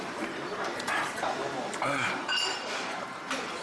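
Close-up eating sounds: slurping and chewing of a noodle-and-meat stew, with a short ringing clink of a metal utensil against a stainless steel bowl about two and a half seconds in.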